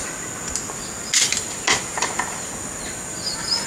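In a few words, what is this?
pruning scissors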